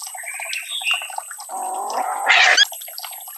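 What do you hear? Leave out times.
Water splashing and trickling from a small bamboo-pipe fountain into a pond, louder in two stretches.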